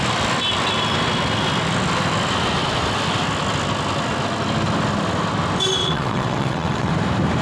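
Steady traffic noise heard from a moving motorcycle: engines and tyres on the road. Short high beeps sound near the start and again about five and a half seconds in.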